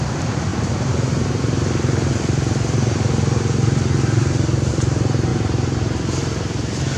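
Motorbike engine idling steadily with a low, even hum.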